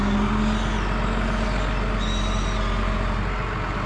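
A vehicle engine running steadily with a constant low hum, and a brief high whine about halfway through.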